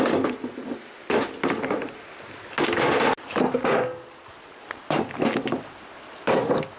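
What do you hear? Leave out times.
River stones dropped one after another into a steel wheelbarrow tray: sharp clanks and knocks of rock on metal and rock on rock, in quick clusters.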